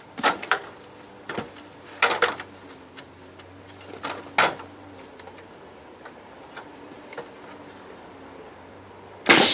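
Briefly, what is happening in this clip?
Pneumatic light framing nail gun firing nails into the wooden top piece of a bay window frame.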